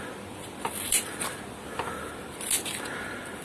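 Scissors snipping petunia shoots: a few sharp clicks of the blades closing, about one every second and a half.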